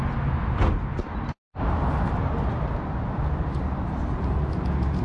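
Steady low outdoor rumble with no clear tones. There is one sharp knock about half a second in, and the sound drops out completely for a moment just before one and a half seconds in.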